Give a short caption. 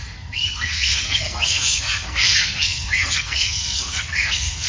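A troop of monkeys squealing and chirping.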